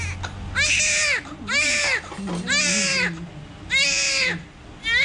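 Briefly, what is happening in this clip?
Newborn baby crying.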